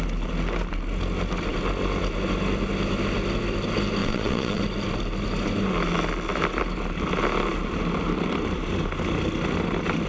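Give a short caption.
Briggs & Stratton LO206 single-cylinder four-stroke kart engine running hard at racing revs, its note shifting slightly in pitch as the kart speeds up and eases through the corners.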